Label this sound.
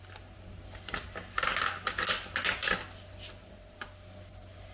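packet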